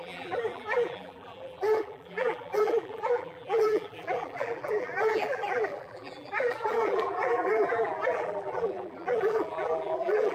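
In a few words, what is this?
dog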